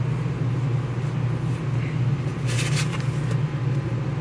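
A paper booklet being closed and handled, with a brief papery rustle about three seconds in, over a steady low hum.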